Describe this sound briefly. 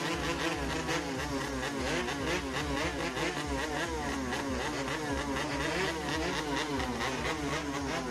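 Motorcycle engines revving up and down over and over, loud, with the engines of other slow-moving parade vehicles running underneath.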